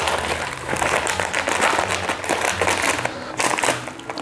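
Plastic snack packets and a clear plastic bag crinkling and rustling as they are handled, in a quick run of irregular crackles.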